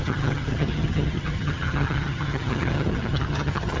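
Wind buffeting the camera microphone while a mountain bike rolls down a dirt and gravel trail, its tyres crunching over the surface. Small knocks and rattles from the bike come in the last second as it reaches rocks.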